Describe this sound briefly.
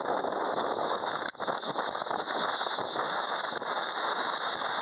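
Small boat underway at speed on choppy water: a steady rush of wind and water spray, with the outboard motor running under it.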